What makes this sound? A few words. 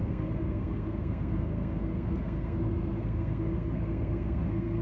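truck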